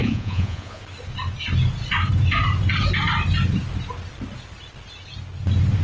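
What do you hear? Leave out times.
Whiteboard being wiped clean with a duster.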